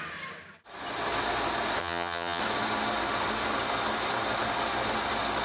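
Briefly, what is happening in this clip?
Metal lathe running steadily, its spinning chuck turning a steel truck input shaft against the cutting tool.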